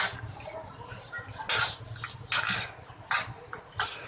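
Metal spoon clinking and scraping against a ceramic plate while mixing chicken pieces in their marinade, about five sharp clinks, roughly one a second.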